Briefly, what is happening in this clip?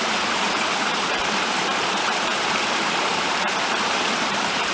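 A small creek running and splashing over rocks in a little cascade, a steady rushing water sound.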